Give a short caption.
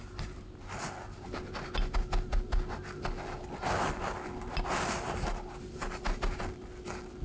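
Panko bread crumbs rustling and crunching in irregular bursts as a batter-coated corn dog on a wooden skewer is rolled and pressed into them in a glass dish, with scraping against the dish. A faint steady hum runs underneath.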